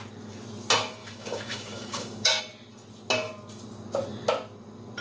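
A spoon knocking and scraping against a glass bowl while a sauce is emptied out of it into a stainless steel pot: a string of irregular clinks with a short ring to them, over a steady low hum.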